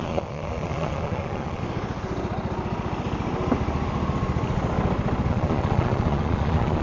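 Go-kart engines idling in the pit lane: a steady, fast pulsing engine note that grows slightly louder over the seconds.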